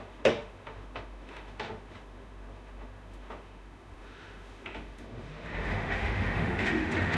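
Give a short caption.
Red wet-and-dry shop vacuum being put away.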